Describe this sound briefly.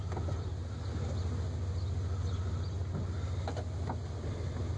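Ford 351 Windsor V8 idling steadily in Park, heard from inside the van's cab, with a few light clicks along the way.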